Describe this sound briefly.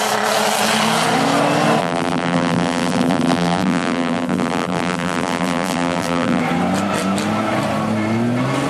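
Several banger racing cars' engines revving and running hard on a dirt track, their pitch rising and falling, with crunches of metal as the cars hit each other.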